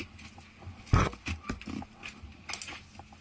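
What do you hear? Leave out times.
Rustling and knocking handling noise.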